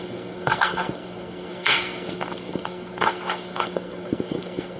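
Chef's knife slicing through raw boneless pork loin and knocking on a plastic cutting board: a few separate cutting strokes, the loudest about two seconds in, then a run of small clicks near the end, over a faint steady hum.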